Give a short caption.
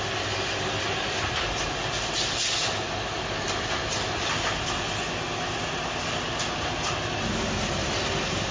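Steady low machine rumble of a workshop, with a few light metal clicks as door handles are hung on a steel rack.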